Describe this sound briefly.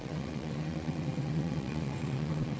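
The 2011 NABI 40-SFW transit bus running, heard from on board.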